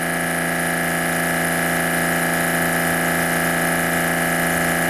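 Kranzle K1322TS electric pressure washer running steadily under load, its motor and pump humming evenly while it pushes water out of the spray gun. Close by it reads about 84 dB.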